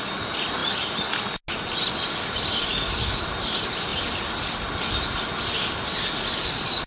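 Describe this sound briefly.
Outdoor village ambience.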